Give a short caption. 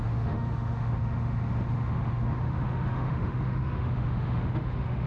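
Boat outboard motor running under way.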